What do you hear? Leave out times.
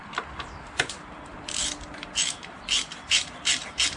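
Socket ratchet clicking as motorcycle clutch spring bolts are wound in a little at a time, among scattered knocks and clinks of metal parts.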